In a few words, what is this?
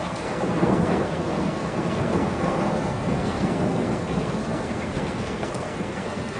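thunderstorm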